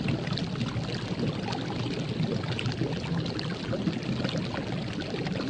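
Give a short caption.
Steady watery bubbling hiss with many fine crackles, the sound of cooking liquid.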